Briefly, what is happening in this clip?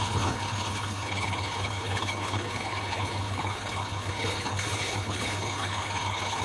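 Wood lathe running with a steady motor hum while a flat scraper is held against the spinning wooden spindle, scraping the wood.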